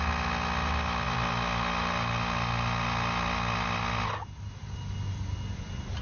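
Air being pushed into natural gas piping for a pressure test: a loud, steady hiss with a machine hum that cuts off abruptly about four seconds in, as the test gauge comes up to pressure. A low engine-like rumble continues after it.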